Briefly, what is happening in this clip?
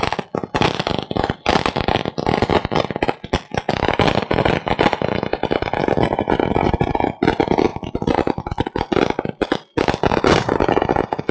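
Long strings of firecrackers hanging beneath a hot-air balloon going off in a loud, dense, unbroken crackle of rapid bangs.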